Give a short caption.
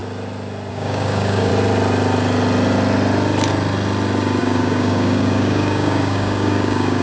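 High-pressure washer spraying.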